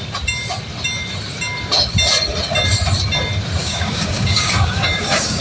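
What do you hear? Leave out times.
B2B class steam locomotive No. 213 approaching at walking pace, its exhaust giving low, uneven chuffs.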